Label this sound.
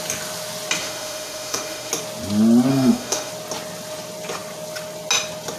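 stirring pan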